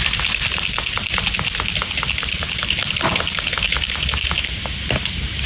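Acrylic paint marker being primed: a fast run of faint clicks and taps from the marker being worked to get the paint flowing, thinning out in the last second.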